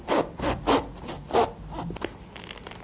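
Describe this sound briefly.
A small kitchen knife sawing through the thick rind of a pomelo.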